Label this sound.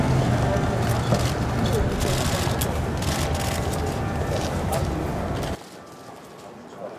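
ambience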